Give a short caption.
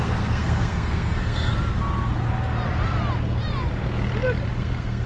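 Steady low drone of a vehicle engine running, with a few short high calls above it.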